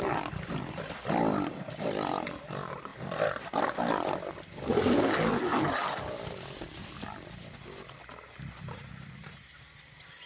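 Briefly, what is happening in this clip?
A pride of lions growling and snarling in short, irregular bursts while feeding on a hippo carcass, a squabble over the kill.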